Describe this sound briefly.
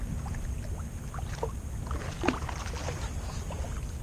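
Kayak moving on calm water: small scattered splashes and ticks of water against the hull over a steady low rumble of wind on the microphone.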